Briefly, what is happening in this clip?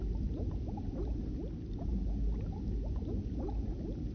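Water bubbling and gurgling steadily, low-pitched, with many small pops throughout.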